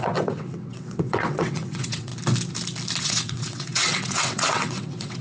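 Foil wrapper of a Panini Court Kings basketball card pack being torn open and crinkled by hand, with the loudest sharp tears about three and a half seconds in.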